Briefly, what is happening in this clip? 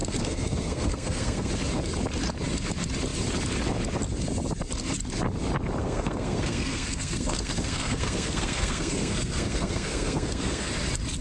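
Wind buffeting the microphone of a camera on a moving mountain bike, a steady loud rumble, with the bike clattering and knocking over the rough trail.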